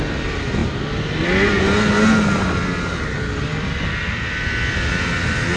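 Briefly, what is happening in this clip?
2016 Polaris RMK Axys 800 two-stroke twin snowmobile engine, revved up and down again and again as the sled is ridden through snow.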